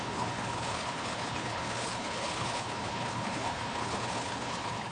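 Fire truck engine running steadily while it pumps water to an aerial ladder stream, with a steady whine and a constant rushing noise. The sound fades out quickly near the end.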